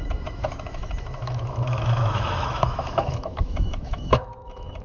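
London Overground Class 378 electric train standing at the platform after arriving: a low hum and a hiss of air from the train, then a single sharp clunk about four seconds in, after which it goes quieter.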